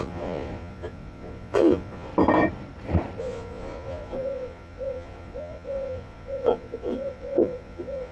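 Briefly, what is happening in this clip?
Steel plate and a small bottle being handled on a wooden workbench: scattered light clinks and knocks of metal on wood and metal.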